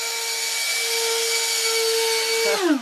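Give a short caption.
Two electric ducted fans on an RC airplane, run at their low-speed setting.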